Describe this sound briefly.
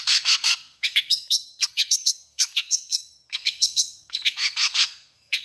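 Long-tailed shrike (pentet) singing excitedly in full voice.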